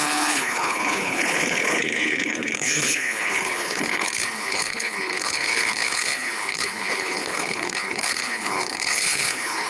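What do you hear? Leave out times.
HPI Baja 5T's 26cc two-stroke engine with a DDM v2 exhaust, revved up and down again and again.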